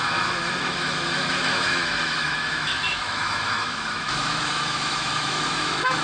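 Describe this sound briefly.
Motorcycle running at a steady highway cruise, engine tone under rushing wind noise.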